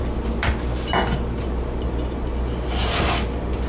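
Kitchen knife cutting Korean radish on a plastic cutting board: two knocks of the blade on the board about half a second apart, the second louder with a short ring, then a brief scrape near the end.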